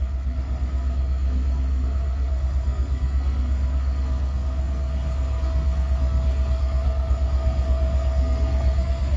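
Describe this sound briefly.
Norfolk Southern diesel locomotive rolling slowly toward the listener at the head of a hopper train, its engine throbbing deep and steady under a constant whine, growing a little louder as it draws near.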